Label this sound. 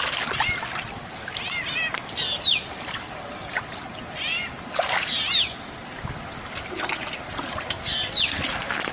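water splashing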